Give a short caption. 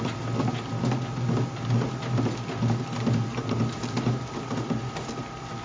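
Composite softball bat turning between the pressure rollers of a hand-operated bat-rolling machine: a steady rumble with a constant stream of small clicks and ticks.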